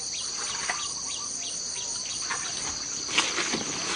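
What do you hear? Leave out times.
A continuous high-pitched insect chorus with several steady pitches, over scattered rustling and snapping of leaves and plant stems being handled.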